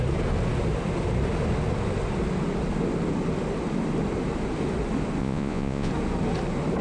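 Off-road vehicle's engine idling while stopped, a steady low rumble.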